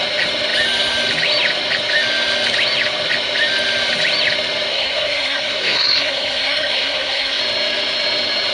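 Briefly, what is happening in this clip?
Benchtop metal lathe running at speed, its motor and gear drive giving a steady multi-toned whine as the tool cuts a plastic workpiece.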